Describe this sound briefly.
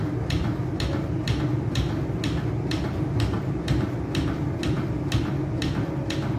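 Chest compressions on a CPR training manikin.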